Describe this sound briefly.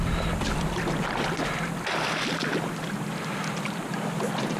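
Creek water and wind noise on the microphone, with several short splashes from a hooked salmon or steelhead thrashing at the surface.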